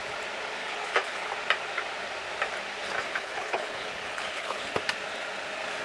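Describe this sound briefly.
Light, irregular clicks and knocks as the stand feet are handled and fitted onto the lower edge of a Mi 32-inch LED TV 4C Pro, over a steady background hiss.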